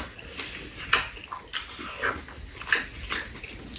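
People eating with spoons: chewing and slurping, with spoons clicking and scraping against bowls now and then.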